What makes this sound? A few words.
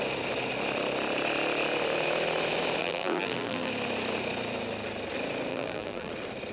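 dirt bike engine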